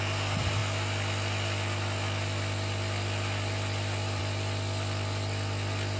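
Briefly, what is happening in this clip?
Hot air rework station's blower running steadily, a constant hiss of air over a steady hum, as the nozzle heats the LNB circuit board to desolder its oscillator.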